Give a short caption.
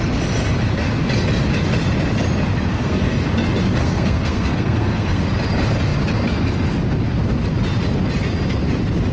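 A BNSF double-stack intermodal train's well cars rolling steadily past at close range: a continuous heavy rumble of steel wheels on the rails, with the clickety-clack of wheels crossing rail joints.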